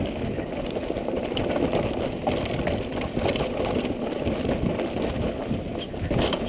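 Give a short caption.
Mountain bike riding fast down a loose, rocky dirt trail.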